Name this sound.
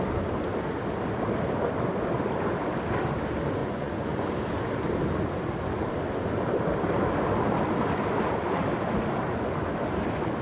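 ocean waves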